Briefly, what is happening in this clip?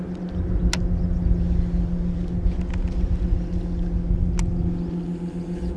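Electric trolling motor running steadily, a constant hum over a low rumble, with a few sharp clicks.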